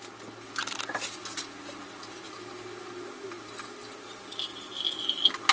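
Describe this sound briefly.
Stainless-steel parts of an electric moka pot clanking and clinking as they are handled on a table.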